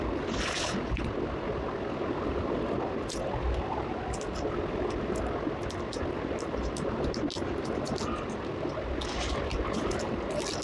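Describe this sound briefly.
Scattered soft crunches and crackles with a few sharper snaps from hands handling and breaking a crumbly white chalk-like block.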